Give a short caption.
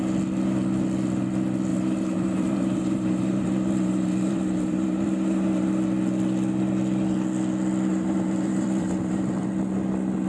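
New Holland 8060 combine harvester's diesel engine running loud and steady under load while harvesting rice, an even drone with a strong exhaust note that holds the same pitch throughout.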